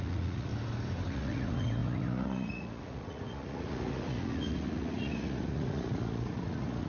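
Roadside traffic. A passenger jeepney's diesel engine pulls away, with its pitch rising about one and a half seconds in, then the sound dips, and engine noise from motorcycles and tricycles runs on steadily.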